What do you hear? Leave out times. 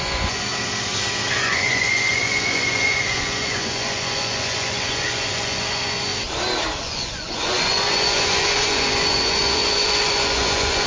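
Electric pressure washer running, its motor and pump giving a steady whine while it sprays water.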